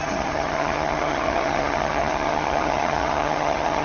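Electric locomotive standing with its cooling blowers running: a steady fan-like whir with a low, even hum.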